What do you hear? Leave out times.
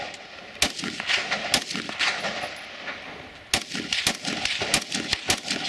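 Rapid rifle fire from a bullpup rifle, in several strings of quick shots with short pauses between them. The shots echo.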